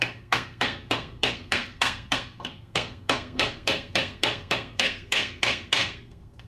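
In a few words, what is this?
hammer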